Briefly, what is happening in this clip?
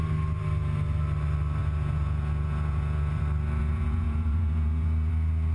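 Yamaha R1 inline-four sportbike engine running hard at high revs in sixth gear at around 240 to 280 km/h, under a heavy low wind rumble.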